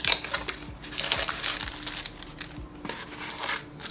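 A small cardboard accessories box being opened and the plastic bags of parts inside crinkling as they are handled and pulled out, in irregular rustles.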